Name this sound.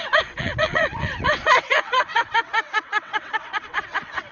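cat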